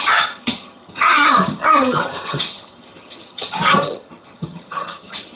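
Dogs barking and yipping during rough play, in a string of irregular short bursts, loudest about a second in.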